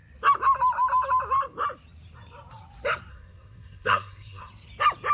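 A dog yelping and barking: a quick run of high yips about half a second in, then single barks spaced about a second apart.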